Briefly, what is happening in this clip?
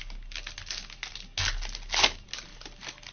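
Plastic wrapper of a trading card pack crinkling and tearing as it is opened and handled: a run of sharp rustles.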